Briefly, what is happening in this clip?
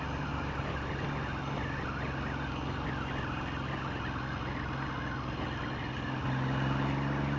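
Triumph Trident T150V three-cylinder engine running under way, with wind rushing over the microphone.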